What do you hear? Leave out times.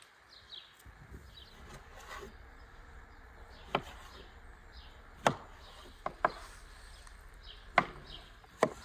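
Meat cleaver chopping peeled tomatoes on a wooden cutting board.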